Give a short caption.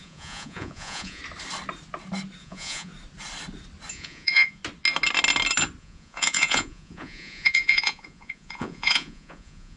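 Metal engine parts and hand tools clinking, scraping and rattling while a two-stroke jet-ski engine is put back together. The handling is irregular.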